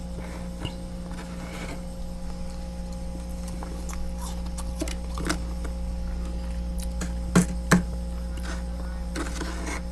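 Metal spoon scraping and tapping at thick freezer frost in scattered short strokes, with two sharper clicks about three-quarters of the way through, over a steady low hum.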